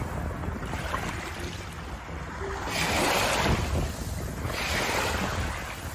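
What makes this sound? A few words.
waves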